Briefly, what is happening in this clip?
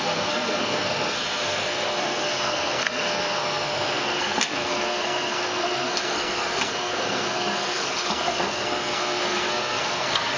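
Steady running noise of a gravimetric paint-filling line as it fills steel pails.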